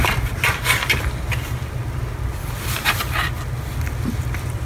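A small cat moving about inside a cardboard box: her paws and claws scratch and tap on the cardboard in short, scattered rustles, most of them in the first second and a half and again around three seconds in. A low steady hum sits underneath.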